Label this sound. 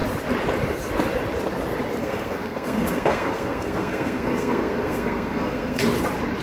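footsteps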